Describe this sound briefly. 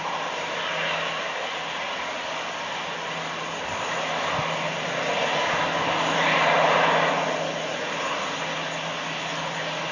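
Airbus A321-211's CFM56-5B jet engines at taxi power, a steady rushing hum as the airliner taxis onto the runway. Several brief low rumbles break in.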